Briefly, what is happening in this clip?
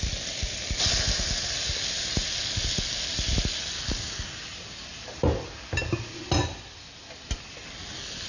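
Shredded raw chicken sizzling in hot olive oil in a wok as it goes into the pan.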